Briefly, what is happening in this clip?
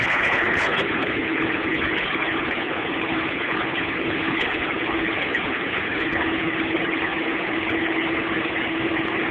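John Deere 6930 tractor's six-cylinder diesel engine running steadily while pulling a plough, heard from inside the cab.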